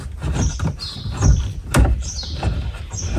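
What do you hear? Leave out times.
Stubby screwdriver working countersunk screws out of a 1979 Ford Capri's plastic lower dash trim: a run of small clicks, taps and scrapes, with high chirping now and then.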